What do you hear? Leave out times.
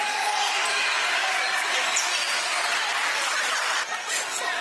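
Game sound of indoor basketball: a ball bouncing on the gym floor, sneakers squeaking and indistinct chatter from spectators in a large echoing hall.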